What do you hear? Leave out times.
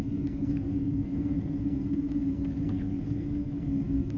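Steady jet cabin noise inside a Boeing 777 on the ground: a continuous rumble under a strong, even hum.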